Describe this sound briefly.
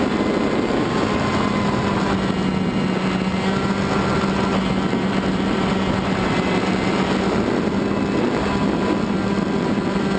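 Racing kart's two-stroke engine heard from onboard while lapping, running hard throughout.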